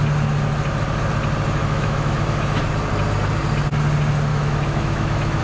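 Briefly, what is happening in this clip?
Volvo FE 320 lorry's diesel engine running steadily at a raised pace to drive the HIAB crane's hydraulics during a pallet lift, its tone shifting a little as the crane works.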